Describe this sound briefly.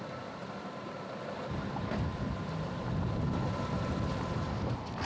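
A couple of soft knocks inside a car.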